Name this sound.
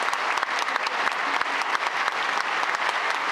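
applause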